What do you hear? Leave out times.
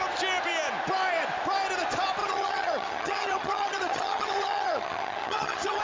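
A huge stadium crowd cheering and shouting without a break, with scattered sharp slams and knocks from wrestlers and steel ladders hitting the ring.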